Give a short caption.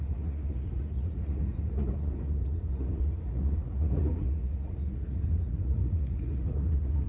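Steady low rumble of a TGV Duplex high-speed train running on the track, as heard inside the passenger car.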